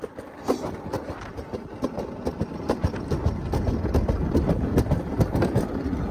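Bobsled-style alpine coaster sled running down its track: a continuous rattling rumble with many small clicks, growing heavier about halfway through.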